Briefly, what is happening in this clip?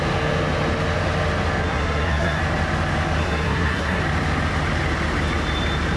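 Taiwan Railway ordinary train hauled by an R100 diesel-electric locomotive pulling out, heard through the open window of its coach: a steady low engine rumble and wheel-on-rail noise.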